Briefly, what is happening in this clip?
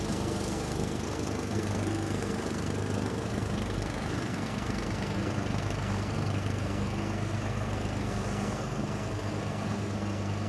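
The small gasoline engines of a 12.5 hp Craftsman riding mower and a 13.5 hp Swisher 60-inch pull-behind mower running together while mowing long grass, a steady engine drone.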